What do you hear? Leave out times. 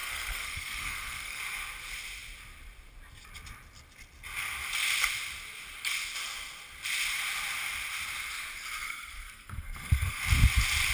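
Handling noise from a body-worn camera as an airsoft player moves and turns with a rifle: rustling and rumbling.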